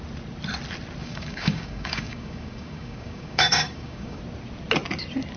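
Metal fork clinking and scraping against a glass mixing bowl as cooked eggs are mashed, a few separate taps. A louder metal-on-glass clatter a little past halfway, then a few lighter clinks of a measuring spoon against the bowl near the end.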